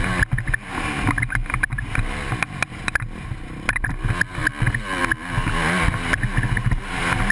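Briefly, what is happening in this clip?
KTM 250 four-stroke single-cylinder motocross bike engine under hard riding, the revs rising and falling again and again as the rider accelerates, shifts and backs off through the corners, with wind noise rushing over the onboard camera.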